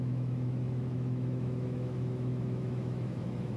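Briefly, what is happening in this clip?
Cessna U206F's six-cylinder Continental IO-520 engine and propeller running steadily at high power in the takeoff climb, heard inside the cabin.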